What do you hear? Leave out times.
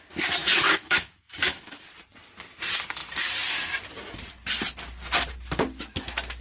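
Bubble wrap crinkling and rustling as it is handled and pulled off a bistro chair, with scattered sharp crackles and knocks.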